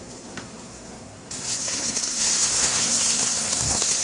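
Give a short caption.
Slices of millas, a set cornmeal porridge, sizzling as they fry in a frying pan.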